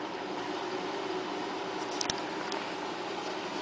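Steady low hum and hiss of room tone, with two faint clicks a little past halfway.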